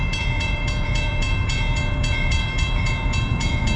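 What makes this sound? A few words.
crossing bell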